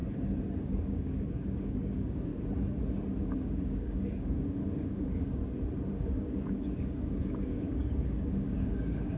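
Steady low rumble of outdoor street background noise, like distant traffic or an engine running, with a few faint ticks.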